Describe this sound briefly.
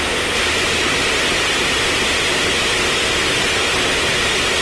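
Racing go-kart engine running flat out, picked up by an onboard camera microphone that is overloaded into a constant, very loud, distorted noise mixed with wind rush.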